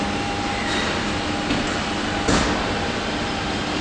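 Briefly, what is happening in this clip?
Car assembly-line machinery noise.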